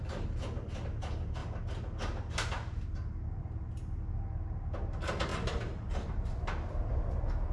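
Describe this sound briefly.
Irregular clicks, taps and scrapes of a screwdriver and screws as the headlight surround of a pickup is fastened by hand, over a steady low hum.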